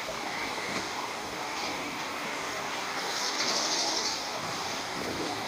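Small forest creek flowing steadily, a soft, even water sound. A brief high, rapid trill comes in about halfway through.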